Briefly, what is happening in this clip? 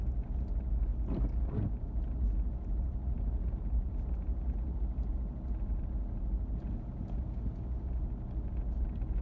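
Car driving slowly on an unpaved forest road: a steady low engine and road rumble.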